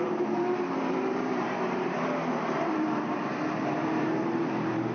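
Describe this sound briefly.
Several race car engines running at speed together, their pitches rising and falling as the cars circle the track.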